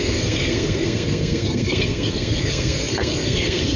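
Outdoor beach ambience: a steady low rumble of wind on the microphone, with faint bird chirps.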